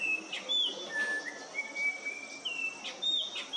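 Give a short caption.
Yellow-backed oriole (Icterus chrysater) singing.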